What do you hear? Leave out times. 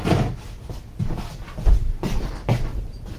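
Scattered knocks and clunks of a plastic storage box of yarn being handled and put away.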